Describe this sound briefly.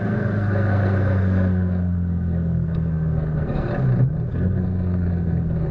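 Subaru Impreza WRX STI's turbocharged flat-four engine heard through an aftermarket A.R.T. titanium exhaust while driving.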